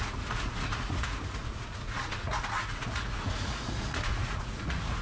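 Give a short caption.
Handheld eraser wiping a whiteboard: soft, irregular rubbing strokes over a low steady hum.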